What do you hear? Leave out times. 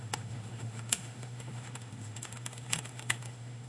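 Scattered clicks, taps and small rattles of plastic parts and screws being handled and screwed back into a Gemmy singing fish's plastic housing by hand, over a steady low hum.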